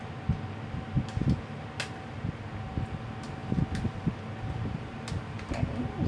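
Kitchen range-hood exhaust fan running with a steady hum, with a few light clicks and knocks over it.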